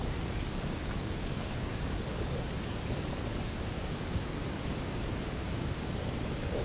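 Steady, even hiss of a camera submerged in lake water: muffled underwater noise, with a faint brief muffled sound near the end.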